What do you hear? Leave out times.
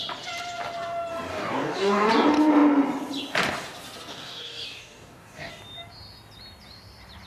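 Farm livestock calling.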